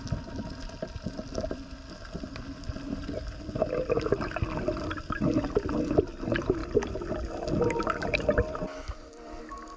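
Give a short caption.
Water gurgling and sloshing with bubbles and many small irregular clicks and knocks, as picked up by an action camera underwater.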